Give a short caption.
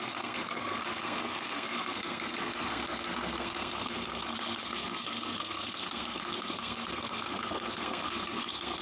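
Motor-driven meat grinder running steadily, its screw crushing potato chips and small biscuits through the cutting plate, with a crunching, rattling grind over the motor's hum.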